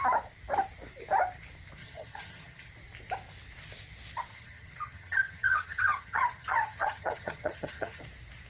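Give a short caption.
Three-and-a-half-week-old American Bully puppies whimpering in short, squeaky cries, in two spells with a single cry later. Crickets chirp faintly throughout.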